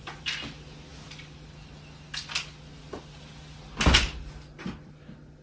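A loud thump about three and a half seconds in and a softer one about a second later, among light knocks and rustles, over a steady low hum.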